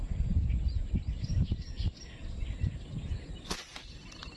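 Air rifle fired once at a fish in the water: a single sharp crack about three quarters of the way in. Before it, low rumbling noise on the microphone, with faint bird chirps throughout.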